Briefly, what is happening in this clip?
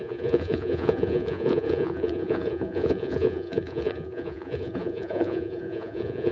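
Bicycle being ridden: a steady rolling hum with many small clicks and rattles from the tyres and bike over the road, plus wind on the microphone.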